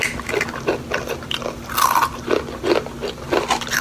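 Close-up crunching and chewing of Takis rolled corn tortilla chips being bitten into, irregular crisp crunches several times a second.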